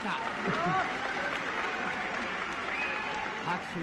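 Arena crowd at a wrestling match applauding steadily, with a few voices rising above the clapping in the first second.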